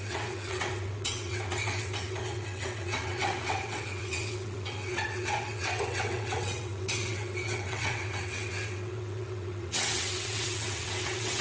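Metal spatula scraping and tapping on a tawa as an uthappam is loosened and flipped, over a steady low hum. About nine and a half seconds in, a sudden louder sizzle starts as the topped, oiled side of the uthappam meets the hot griddle.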